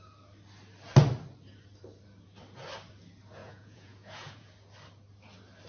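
Kitchen knife cutting through a firm, hard breadfruit on a cutting board: a few short scraping cuts and one heavy knock against the board about a second in. A faint low hum runs underneath.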